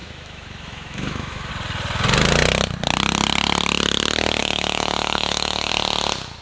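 Predator 212cc single-cylinder engine of a small dirt bike riding along a trail. It grows louder as the bike approaches, is loudest about two and a half seconds in, then runs on steadily before dropping away near the end.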